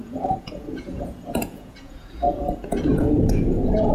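Light clicks and taps of a stylus on a tablet while handwriting is added. A louder muffled low sound fills the second half.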